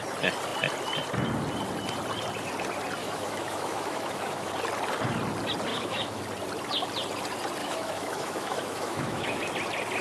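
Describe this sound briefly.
Steady rushing of a stream running over rocks, an even hiss of flowing water.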